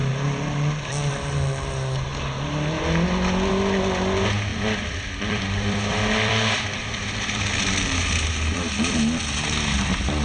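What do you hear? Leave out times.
Small hatchback cars' petrol engines revving hard through a slalom course. The pitch repeatedly climbs and drops as the drivers accelerate, change gear and lift off between the cones.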